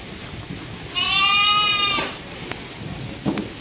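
A lamb bleating once, a single long high call about a second in. Two short knocks follow near the end.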